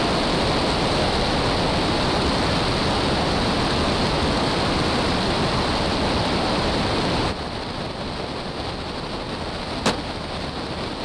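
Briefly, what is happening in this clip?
A drift car heard through a hood-mounted camera: a loud, steady roar of engine and rushing air.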